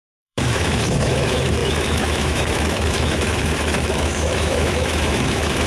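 Rain falling on a car's roof and windshield, heard from inside the cabin, over the low steady hum of the car's running engine. The sound starts abruptly under half a second in, after a moment of silence.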